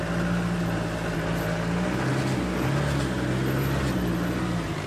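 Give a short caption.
Land Rover engine heard from inside the cab, driven hard off-road, its pitch rising and falling over and over as the throttle is worked.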